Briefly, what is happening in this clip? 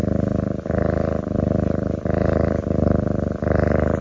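Domestic cat purring steadily, the purr swelling and easing in a regular rhythm with each breath.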